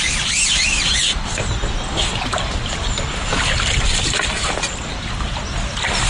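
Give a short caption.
Water splashing and sloshing as a hooked roach is played at the surface on a pole and drawn into a landing net, with a few sharp knocks from handling the pole and net over a low rumble.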